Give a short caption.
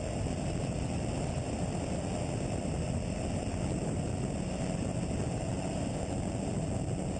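Gyrocopter in cruise flight: the steady, loud drone of its engine and pusher propeller mixed with rushing air.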